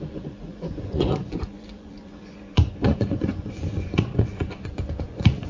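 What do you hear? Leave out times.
Small plastic parts of an action figure being handled and pressed together as the Gadget 'Copter propeller is fitted onto the figure's head: scattered light clicks and knocks.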